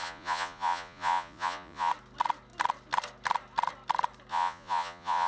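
Regular, evenly spaced clicking, about two and a half clicks a second, over a steady low engine hum.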